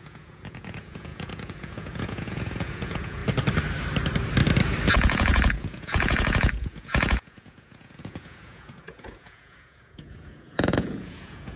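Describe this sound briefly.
Machine guns firing blanks.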